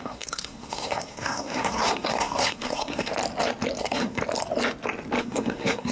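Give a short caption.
Close-up crunching and chewing of crisp fried cheese balls dipped in creamy sauce, a dense run of irregular crackles with brief pauses between bites.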